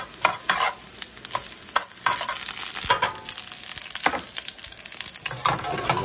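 Sliced garlic frying in hot olive oil in a pan: a steady sizzle with frequent, irregular crackling pops.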